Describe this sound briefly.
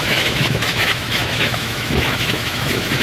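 Water running and splashing as a makeup bag is washed and set to soak, with many irregular splashes and knocks from handling.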